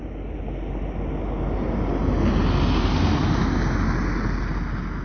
Sound effects > Vehicles
A car passing by in Hervanta, Tampere. Recorded with Samsung phone.
engine, car, vehicle